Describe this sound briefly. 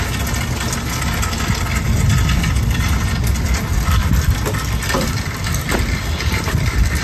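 Hail mixed with rain coming down on a yard and against a wall: a steady hiss of falling water broken by many small, irregular ticks of hailstones striking, over a low rumble.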